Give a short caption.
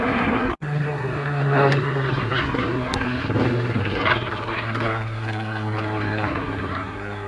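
Avro Lancaster bomber flying over, its four Rolls-Royce Merlin piston engines droning steadily.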